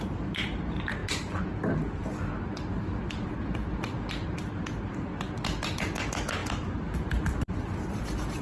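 A face-mist spray bottle spritzed twice, about a second and a second in, then a quick run of about eight light pats as hands pat product into the face.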